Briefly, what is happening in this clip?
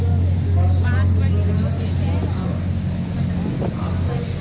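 Boat engine running at cruising speed, a steady low drone throughout, with voices talking indistinctly over it.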